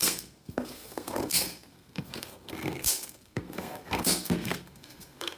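Scissors snipping through yellow plastic straps on a boxed safe, with the plastic crinkling and tearing as the straps are pulled away; several sharp cuts about a second apart.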